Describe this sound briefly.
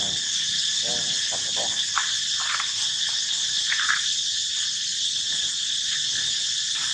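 Steady, high-pitched insect chorus droning without a break. A few short faint knocks and clicks sound over it.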